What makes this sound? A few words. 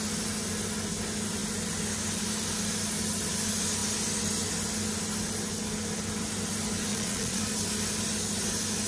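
spray gun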